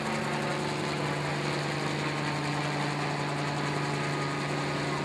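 Bell 47 helicopter flying overhead: its piston engine and two-blade rotor make a steady, even-pitched drone as it moves away.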